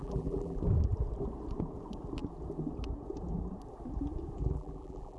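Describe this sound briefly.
Underwater sound of shallow near-shore reef water: a low, muffled rumble and slosh of wave surge, swelling and fading unevenly, with scattered sharp clicks.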